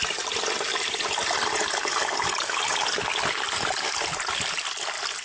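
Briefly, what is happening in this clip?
A small stream of water trickling and splashing over rocks and soil in a little cascade. It comes in suddenly, grows louder.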